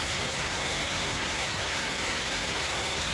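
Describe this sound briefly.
Heavy rain falling steadily onto a flooded street, a dense even hiss.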